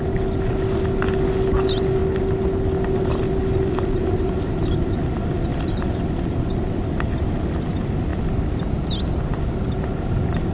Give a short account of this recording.
Recording of frogs chorus around noon-with the Zoom H6, simultaneously above and underwater (hydrophone). It was first time I have heard frogs in this industrial lake.